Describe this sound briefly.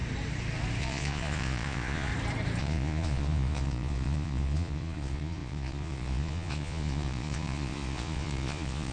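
A vehicle engine idling with a steady low hum.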